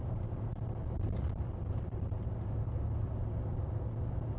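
Steady low drone of a semi truck's diesel engine and road noise, heard from inside the cab while driving.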